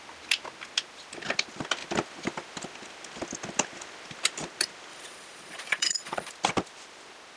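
Irregular light clicks and wooden knocks as brass electrode handles are set into the compartments of a small wooden case and its hinged wooden lids are folded shut.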